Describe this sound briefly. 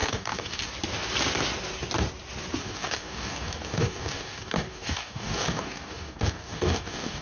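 Cardboard and packing material being rummaged through and pulled out of a box: irregular rustling and crinkling, broken by several sharp knocks.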